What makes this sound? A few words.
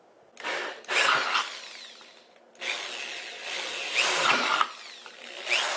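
power drill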